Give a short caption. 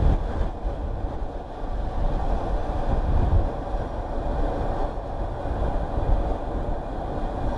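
Steady road noise of a car being driven.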